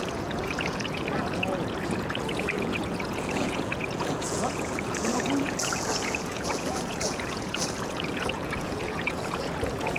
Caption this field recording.
People on the beach with little water streaming and smooth stones